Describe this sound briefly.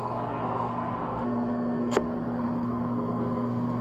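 Microwave oven running: a steady electrical hum.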